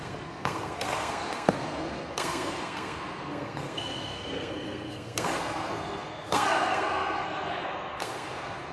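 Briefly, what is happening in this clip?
Badminton rackets striking a shuttlecock in a doubles rally.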